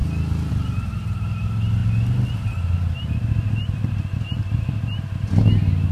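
Can-Am Maverick's Rotax 1000 V-twin with an aftermarket Two Brothers exhaust running at low revs as the side-by-side creeps through mud, with a short blip of throttle about five and a half seconds in.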